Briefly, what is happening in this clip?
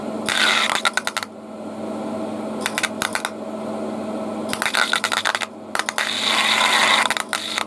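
Pulse EDM (electrical discharge machining) electrodes sparking in a fluid bath.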